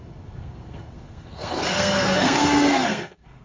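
A cordless drill running into wood for about a second and a half, starting a little more than halfway in; its motor whine steps up in pitch midway, then sinks and cuts off.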